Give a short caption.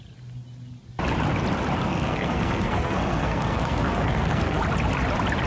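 A few faint bird chirps over a quiet background.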